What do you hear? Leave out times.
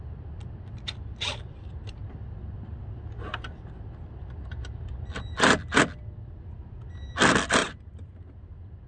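Metal tools and parts handled while working under the hood.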